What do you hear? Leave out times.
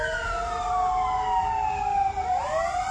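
Several fire truck sirens wailing at once, out of step with one another.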